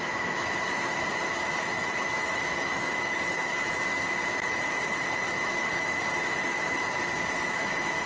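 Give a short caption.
Steady engine noise.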